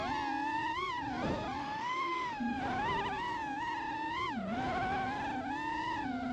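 Racing quadcopter's electric motors and propellers whining, the pitch rising and falling constantly as the throttle changes, with a few quick dips where the throttle is chopped for turns.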